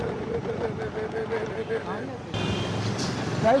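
Motor scooter running steadily while riding through a busy street, its engine note over road and traffic noise. About two and a half seconds in, the sound jumps to louder street noise with a short high beep, and a man's voice starts near the end.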